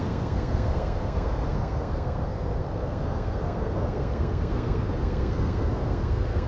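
Steady rushing noise of wind and heavy sea waves, a stormy-ocean ambience.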